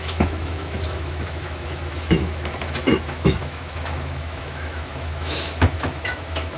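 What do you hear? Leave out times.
Kitchen cooking sounds: scattered knocks and clinks of utensils against pans or dishes.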